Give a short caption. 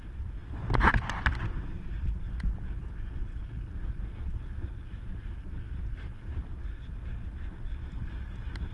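Wind rushing over the microphone and the low rumble of a mountain bike rolling along the road.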